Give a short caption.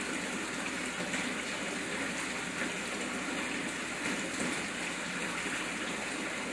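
Aquarium airstone on an air line bubbling steadily in a shallow tank: a continuous rushing of air bubbles breaking at the water surface.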